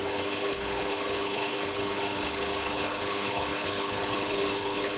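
Bosch stand mixer running at a constant speed: a steady motor whine of several held tones as its beater creams butter and icing sugar in a stainless steel bowl.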